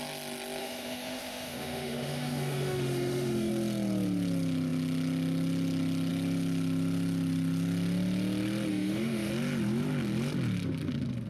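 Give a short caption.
Mega truck engine running hard at high revs through a mud-hole race run.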